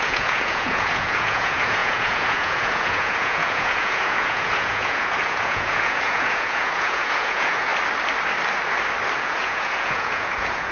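Concert audience applauding steadily, a dense patter of many hands clapping that dies away near the end.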